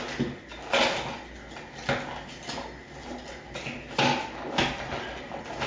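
Handling clicks and knocks from wires and twist-on wire connectors being tucked back into an electrical wall box around a wall switch. About six sharp clacks come at irregular intervals, the loudest about three and a half seconds in.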